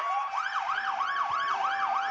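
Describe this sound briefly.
Several emergency-vehicle sirens sound at once, overlapping throughout. They switch between a fast yelp, a slow rising-and-falling wail and a two-note hi-lo.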